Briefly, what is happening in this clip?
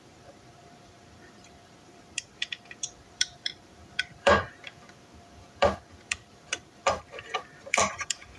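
Small plastic and metal parts of a toy train engine being handled and fitted together by hand: scattered sharp clicks and taps.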